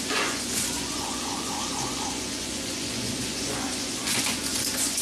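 Sausage sizzling in a buttered frying pan, a steady hiss, with a few sharp knife taps on a cutting board as a red onion is cut: a couple near the start and a quick cluster about four seconds in.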